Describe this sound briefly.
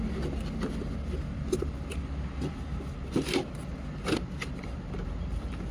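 Cardboard toy-box packaging being handled, slid and turned over, with scattered clicks and knocks.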